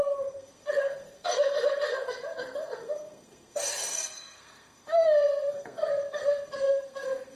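A woman sobbing and wailing theatrically in high, falling wails broken by quick choking pulses, with a short nose blow into a tissue about three and a half seconds in.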